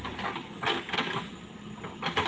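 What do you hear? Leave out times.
JCB backhoe loader's diesel engine running steadily as the backhoe bucket digs and scrapes through earth and rocks.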